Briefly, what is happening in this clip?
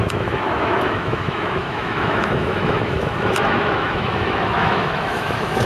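Boeing 747 cargo jet's four turbofan engines roaring as it flies low overhead on landing approach.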